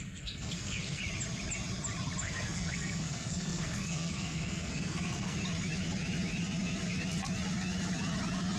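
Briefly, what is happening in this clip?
Outdoor ambience.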